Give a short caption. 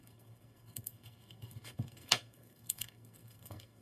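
X-Acto knife cutting a wing rib out of paper-faced foam board: faint scratching of the blade through the foam, with a few short sharp clicks spread through.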